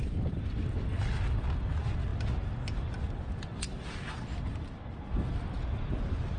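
Wind buffeting the microphone high up on the outside of a tower: a steady low rumble, with a few sharp clicks about two and a half and three and a half seconds in.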